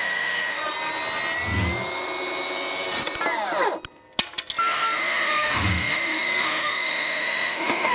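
Milwaukee M18 cordless table saw ripping a 2x6 lengthwise. The blade runs with a steady whine, spins down about three and a half seconds in, starts again about a second later for another cut, and spins down again near the end.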